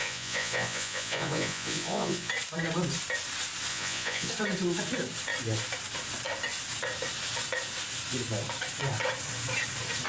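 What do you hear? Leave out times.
Banana worms frying in hot oil in a small pan: a steady sizzle full of crackles, with the spatula stirring and scraping them around the pan throughout.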